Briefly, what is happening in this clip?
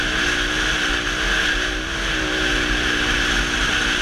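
2006 Suzuki RM-Z250's single-cylinder four-stroke engine running at speed, its pitch wavering up and down with small throttle changes, under a steady rush of wind noise.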